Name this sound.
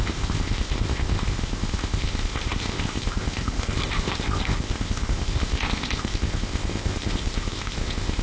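fountain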